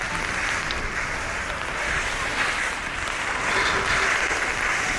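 Skis sliding over hard-packed snow: a steady scraping hiss that grows louder near the end.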